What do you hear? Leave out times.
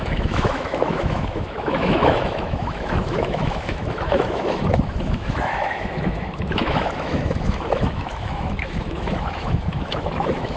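Wind buffeting the microphone over water sloshing against a kayak on the sea, a steady rough rush with a deep rumble.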